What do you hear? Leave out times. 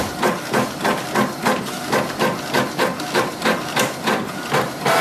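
Canon Pixma G4470 inkjet printer printing a page.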